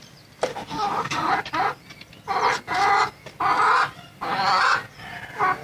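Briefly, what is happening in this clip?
Desi chickens clucking: a string of short calls that grows louder.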